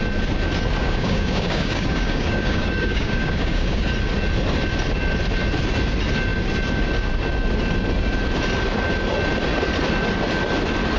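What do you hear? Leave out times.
Freight cars of a long mixed freight train rolling past close by, steel wheels clacking over the rail joints in a steady rumble. A thin, steady high-pitched tone rides over it.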